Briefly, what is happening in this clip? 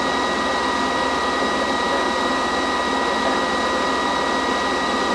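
Ampex VR-1200-C two-inch quadruplex videotape recorder running in playback: a steady whine from its spinning headwheel, with several fixed tones over an even machine hiss.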